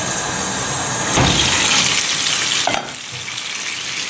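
Mushrooms sizzling in a frying pan, with a knock about one and a half seconds in and a short click near three seconds, after which the sizzle is quieter.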